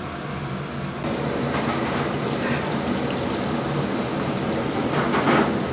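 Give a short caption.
Commercial kitchen work.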